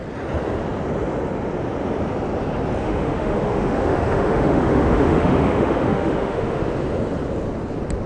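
Surf breaking and washing up a sandy beach: a steady rush that swells to its loudest about halfway through and then eases off, with a single sharp click near the end.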